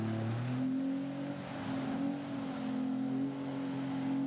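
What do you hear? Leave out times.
Jeep Wrangler Unlimited's engine revving hard under load as it climbs out of a flooded mud pit.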